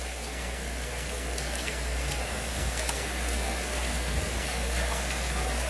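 Steady low hum under an even rushing background noise, with a few faint ticks and no clear event.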